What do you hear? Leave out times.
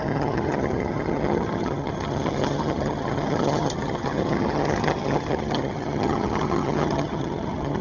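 Longboard wheels rolling over rough asphalt: a steady, loud rumble picked up through the deck, mixed with wind buffeting the microphone.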